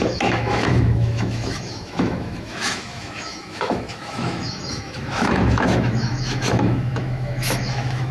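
Cloth wiping and handling against the plastic and metal panels of a Samsung front-load washing machine, with several sharp knocks and bumps, the loudest about halfway through, over a low steady hum.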